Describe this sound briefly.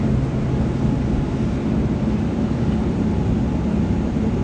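Large passenger ferry's machinery running: a steady low rumble with a low hum.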